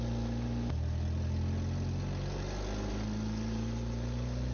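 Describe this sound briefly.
Škoda 440 Spartak's four-cylinder petrol engine pulling the car along, heard from inside the cabin.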